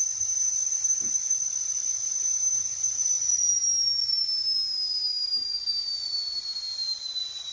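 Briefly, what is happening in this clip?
Stainless-steel stovetop whistling kettle at the boil, its spout whistle giving one loud, steady high-pitched tone.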